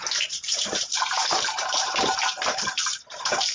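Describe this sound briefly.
Water running and splashing in a plastic basin as small aquarium ornaments are washed and scrubbed by hand, with irregular splashes and sloshes throughout.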